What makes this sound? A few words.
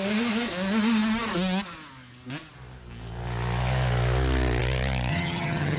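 dirt bike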